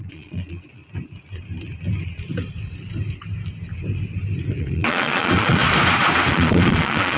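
Car driving on a wet road in the rain: a low road rumble inside the cabin. About five seconds in, a loud hiss of tyres and spray on the wet road comes in suddenly and holds.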